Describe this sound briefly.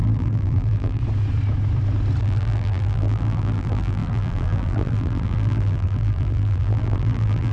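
A vehicle cruising on an open road: a steady, low engine hum under road and wind noise.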